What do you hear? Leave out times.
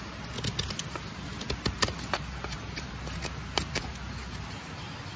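A knife whittling a wooden stick.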